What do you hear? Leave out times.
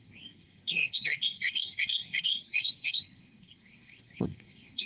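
Common iora (cipoh) singing.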